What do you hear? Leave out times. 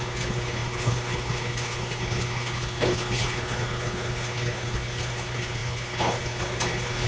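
Steady electrical mains hum from equipment in an electrical room, with occasional sharp clicks and knocks from hands and tools working at a metal electrical panel.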